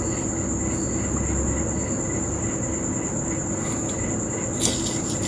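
Crickets trilling in one steady high tone over a low background rumble, with a light click near the end.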